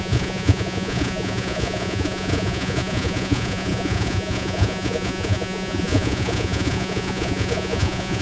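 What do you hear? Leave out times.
Bosch front-loading washing machine's drum motor running at a steady speed, a constant low hum, as the drum turns a single wool jumper in a long load-distribution rotation before the spin.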